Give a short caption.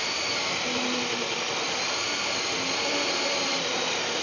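19.2-volt cordless drill whining, its pitch rising and falling as the trigger is worked, while it drives into the top of a roof-mounted LED light bar.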